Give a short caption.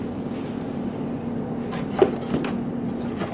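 A gray plastic plate and parts being handled and lifted out of a cardboard box: a few short clicks and rustles of plastic, cardboard and packing, over a steady faint hum.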